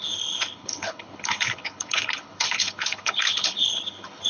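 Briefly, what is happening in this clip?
Computer keyboard keys tapping in an irregular run of short clicks.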